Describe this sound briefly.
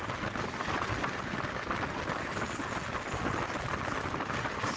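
Passenger train running at speed, heard from on board: a steady rush of wheels on the track and wind noise.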